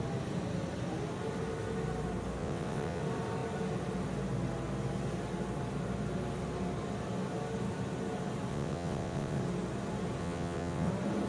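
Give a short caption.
Spread-a-Bale Mini straw spreader with its twin vertical rotor spreading head running steadily on a tractor, shredding a bale and blowing the straw across a pen, with a whine that slowly wavers up and down in pitch over the engine and rushing straw.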